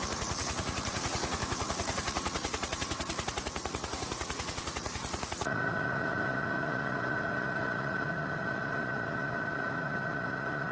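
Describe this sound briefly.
Helicopter running, with a fast, even beat of the rotor.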